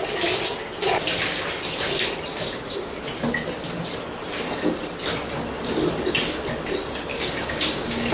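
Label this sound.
water tap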